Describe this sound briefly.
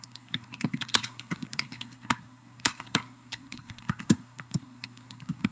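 Typing on a computer keyboard: irregular runs of key clicks with short pauses, over a faint low hum.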